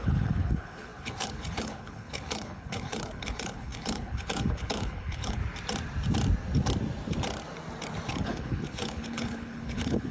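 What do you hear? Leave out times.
Gas pump nozzle filling a vehicle's fuel tank: a steady low rush of fuel, with many sharp mechanical clicks throughout.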